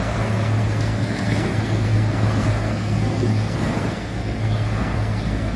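Small waves washing gently onto the beach of a calm sea, a steady wash with a constant low hum beneath it.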